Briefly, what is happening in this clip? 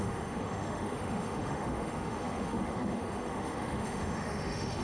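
Interior running noise of a Fiat Ferroviaria 4900-series tram: a steady rumble of wheels on rails.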